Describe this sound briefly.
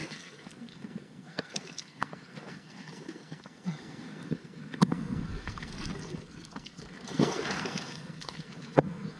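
Irregular splashing and sloshing of stream water, with occasional sharp knocks, as a hooked sea trout thrashes at the bank and is scooped into a landing net.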